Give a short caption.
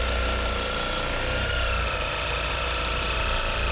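Chicago Electric corded reciprocating saw cutting through an old weathered wooden board, running steadily with a whine whose pitch wavers a little as the blade bites.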